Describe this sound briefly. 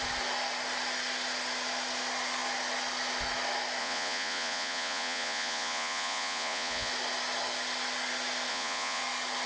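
Okuma GENOS M560-V machining centre's spindle running at high speed with a steady tone over an even hiss.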